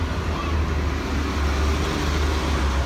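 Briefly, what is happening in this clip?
Diesel city buses running and pulling away in street traffic, the low engine rumble steady and swelling as they accelerate.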